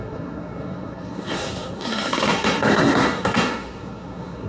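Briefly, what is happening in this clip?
Handling noise from shoes being picked up and turned over.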